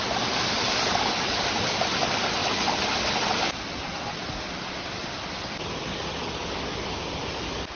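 Waterfall water rushing in a steady, even hiss. The level drops abruptly about three seconds in and again near the end.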